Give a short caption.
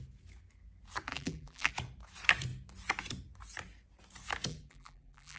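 Tarot cards being handled and laid out in a spread on a table.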